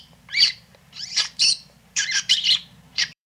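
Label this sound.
animal call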